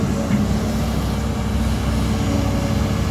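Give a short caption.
Diesel engines of two crawler excavators, a Kobelco SK200 and a Hitachi Zaxis 210LCH, running steadily as they dig, with a steady engine hum. A couple of faint knocks come through, and the engine note shifts slightly as the machines work.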